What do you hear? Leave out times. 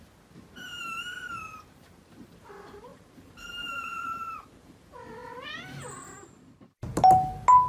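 Kittens mewing.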